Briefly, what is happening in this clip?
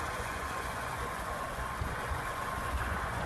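Car travelling on a freeway, heard from inside the cabin: steady road and engine noise with a thin, steady whine and a few small knocks.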